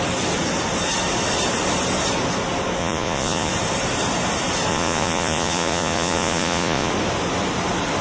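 Industrial band saw cutting lengthwise through a log as it is fed past the blade, together with the mill's feed machinery: a loud, steady mechanical din. The highest part of the noise grows and fades several times.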